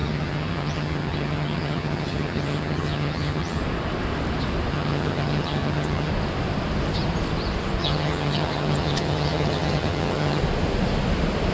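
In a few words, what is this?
wind noise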